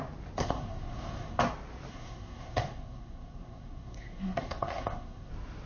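Kitchenware being handled: a few separate clinks and knocks of bowls and utensils. The sharpest comes about one and a half seconds in, with a run of small knocks around five seconds in.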